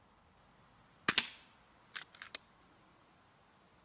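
A single shot from an FX Dynamic Compact .177 pre-charged pneumatic air rifle: a sharp crack about a second in. About a second later comes a quick run of four or five mechanical clicks, the side cocking lever being cycled to load the next pellet.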